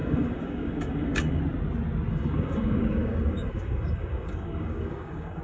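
Low, steady rumble that eases off near the end, with two sharp clicks about a second in.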